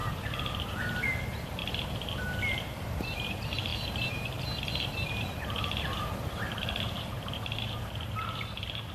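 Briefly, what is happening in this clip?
Outdoor bird chorus.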